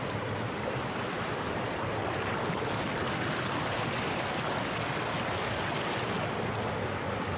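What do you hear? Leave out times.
Shallow mountain stream running and splashing over rocks.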